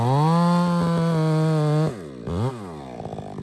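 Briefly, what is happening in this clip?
Two-stroke chainsaw cutting a tree's face notch.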